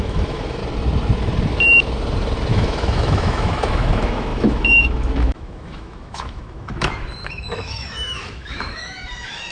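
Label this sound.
door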